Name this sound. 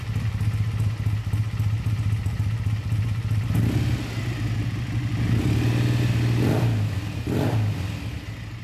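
motorcycle engine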